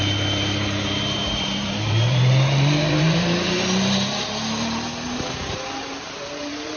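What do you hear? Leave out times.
Turbocharged Toyota 1JZ-GTE inline-six on a chassis dyno at 18 psi boost. It runs at a steady speed.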